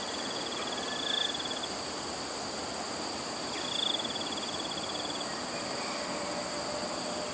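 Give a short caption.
Outdoor wildlife ambience: a steady high insect drone.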